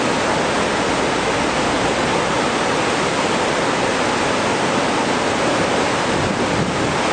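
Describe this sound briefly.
Steady rush of fast-flowing, flood-swollen river water, with wind on the microphone.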